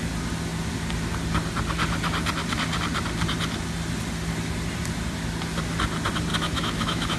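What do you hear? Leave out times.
A metal coin scratching the coating off a scratch-off lottery ticket, in four faint bursts of quick back-and-forth strokes with short pauses between them.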